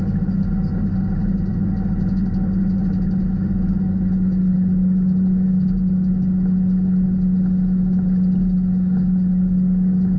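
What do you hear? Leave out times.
Four-cylinder Econo4 race car engine heard from inside its stripped cockpit, running at a steady speed with an even drone.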